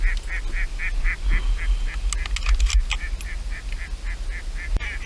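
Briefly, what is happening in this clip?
Waterfowl calling.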